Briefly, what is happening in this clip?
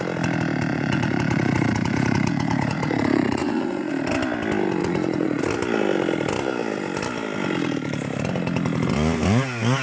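Husqvarna 390XP two-stroke chainsaw.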